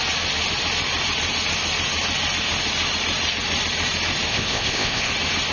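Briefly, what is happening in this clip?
Sawmill bandsaw running and cutting lengthwise through a teak log: a steady hiss of the blade in the wood over the machine's low hum.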